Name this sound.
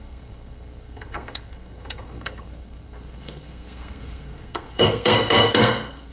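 metal tapping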